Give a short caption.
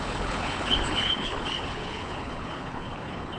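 City street traffic.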